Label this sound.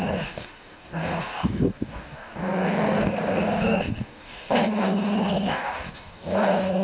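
dog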